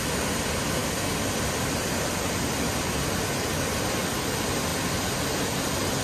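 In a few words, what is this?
waterfall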